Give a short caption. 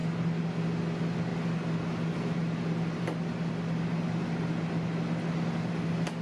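Steady hum and fan noise of commercial kitchen equipment, with a handful of faint clicks and knocks from knife work on a plastic cutting board.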